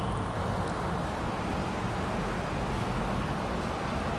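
Steady background noise: an even hiss with a low rumble underneath and no distinct events.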